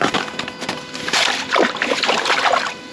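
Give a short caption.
A collapsible wire-mesh fish basket on a nylon rope being handled and lowered into the water off rocks, with a few knocks, scrapes and some water sloshing.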